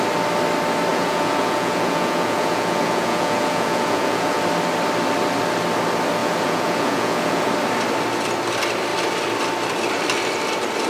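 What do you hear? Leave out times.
Steady drone of a heavy diesel engine running.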